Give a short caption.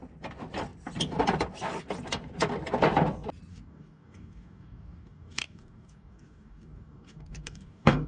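Hand-held tin snips cutting through zinc sheet flashing.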